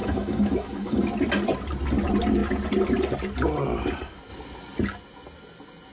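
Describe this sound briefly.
Toilet flushing into a clogged bowl while a rubber plunger is pumped fast, with water sloshing and gurgling and scattered sharp clacks.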